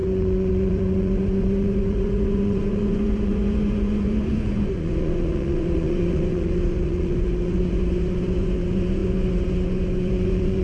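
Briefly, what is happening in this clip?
270 hp Opel Astra Bertone coupé accelerating hard, heard from inside the cabin.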